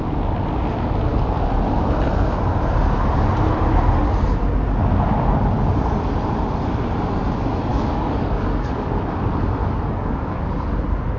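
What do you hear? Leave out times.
Outdoor city ambience dominated by wind rumbling on an action camera's microphone.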